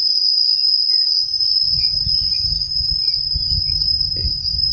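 Steady, high-pitched drone of an insect chorus. From about two seconds in, a low, uneven rumble sits underneath it.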